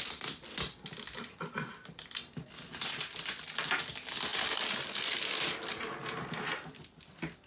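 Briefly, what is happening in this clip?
Cardboard shipping box being torn open and unpacked by hand: cardboard and packing tape tearing, scraping and crinkling in irregular spells.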